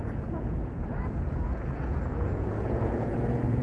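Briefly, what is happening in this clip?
Steady outdoor rumble of wind and traffic with faint voices.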